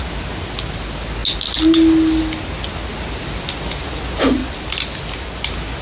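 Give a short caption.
A sharp click from a torch lighter's trigger.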